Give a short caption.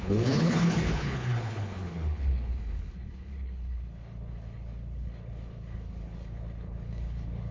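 BMW E30 318iS four-cylinder heard through a self-built stainless steel exhaust: new pipework from the catalytic converter back, the original centre muffler and a universal rear silencer with a 70 mm tailpipe.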